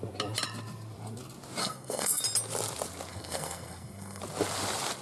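A motorcycle tyre and spoked wheel being handled on a plastic tarp: scattered light knocks and rubbing, with one sharp metallic clink a little over two seconds in.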